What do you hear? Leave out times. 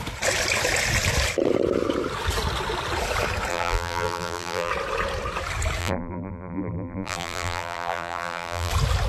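A small stream running steadily beside a wood fire, under the close sounds of food being handled.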